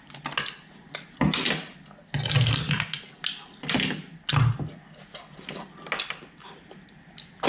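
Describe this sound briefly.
Close-up eating sounds of a person eating snails in their shells: irregular wet chewing and slurping, with small clicks of shells and a spoon.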